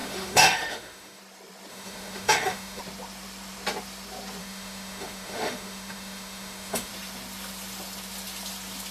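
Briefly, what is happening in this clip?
Pork chops sizzling quietly in a pot over a steady low hum, with scattered clicks and knocks of kitchen things being handled.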